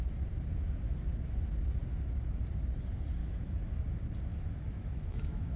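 Steady low rumble of wind buffeting the microphone, wavering in strength, with a few faint clicks near the end.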